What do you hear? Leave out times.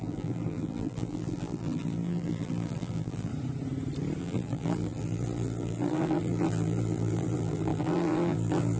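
Trail motorcycle engine running under load, its note rising and falling with the throttle.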